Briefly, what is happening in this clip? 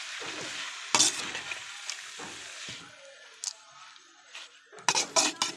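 Chopped amaranth greens sizzling in a frying pan while a metal spoon stirs them, clinking and scraping against the pan.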